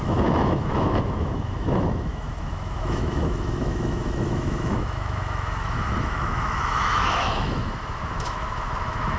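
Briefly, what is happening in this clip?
A small single-cylinder Honda motorcycle's engine running under way in slow traffic. Its note comes and goes with the throttle under a steady rush of wind on the microphone.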